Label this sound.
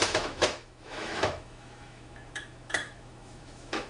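hammer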